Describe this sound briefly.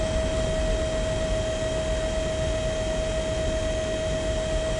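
Radio-controlled Su-34 model jet's engine heard from a camera riding on the airframe: a steady high whine at constant pitch over heavy rushing wind and low rumble.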